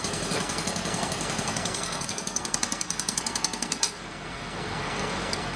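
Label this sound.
power hammer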